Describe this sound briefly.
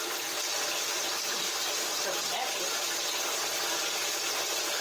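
Water running steadily, an even hiss that holds without change.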